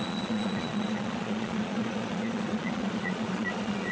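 SEPTA Silverliner IV electric multiple-unit train rolling past, with a steady rumble of wheels on rail and a constant low hum. A thin high whine fades out about a second in.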